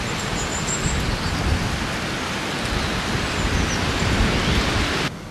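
Steady rushing outdoor background noise that starts and cuts off abruptly, stopping about four and a half seconds in.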